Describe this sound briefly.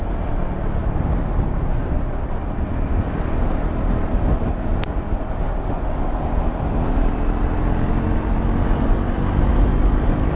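Triumph Scrambler 400X's single-cylinder engine running at highway cruising speed, heard from the saddle under heavy wind and road rumble. Its note drifts slowly up and down as the speed changes.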